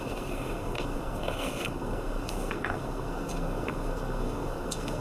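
A few faint, sharp clicks and scrapes of a small plastic spice container's top being worked off by hand, over a steady low hum.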